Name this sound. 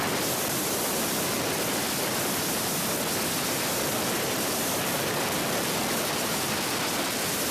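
car driving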